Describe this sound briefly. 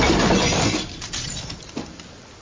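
Steady rain with low rumbles of thunder.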